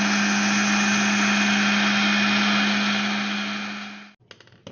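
Electric mixer grinder (mixie) running steadily, blending jackfruit paste with milk, then winding down and stopping about four seconds in. A few light knocks follow near the end.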